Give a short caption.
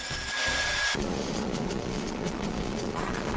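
WEN 9-inch bandsaw running and cutting through 2-inch PVC pipe.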